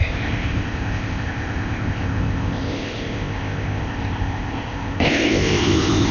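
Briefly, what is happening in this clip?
Street traffic noise: cars running and passing along a city road. A louder vehicle engine.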